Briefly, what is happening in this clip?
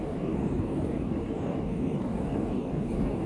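Minsk Metro train running between stations, heard from inside the carriage: a loud, steady noise of wheels on rails and motors.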